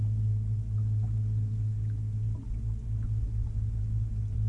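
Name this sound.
trolling motor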